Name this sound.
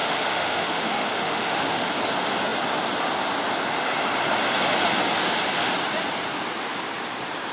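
ocean waves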